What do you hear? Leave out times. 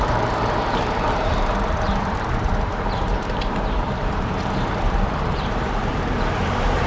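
Fat-tire electric bike with a 750 W motor under way.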